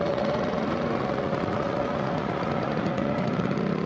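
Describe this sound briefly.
A stream of motor scooters riding past one after another, their small engines revving and pulling away. The engine pitches rise and fall as each scooter passes, over a steady, continuous engine noise.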